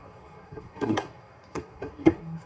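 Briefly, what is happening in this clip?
Screwdriver working screws out of a thermal receipt printer's plastic case: scattered small clicks and taps of metal on plastic, with a handful of louder knocks.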